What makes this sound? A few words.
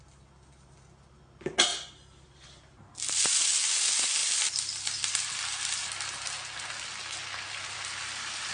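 frying batter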